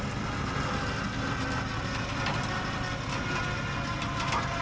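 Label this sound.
electric winch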